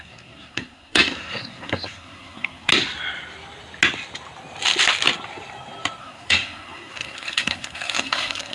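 Machete chopping into a coconut's fibrous husk to strip it: sharp strikes at an uneven pace of roughly one a second, with three in quick succession about four and a half seconds in.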